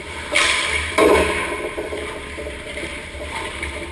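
Two sharp cracks of hockey sticks and pucks, about half a second and a second in, each ringing out in the rink's echo, then quieter skating noise on the ice.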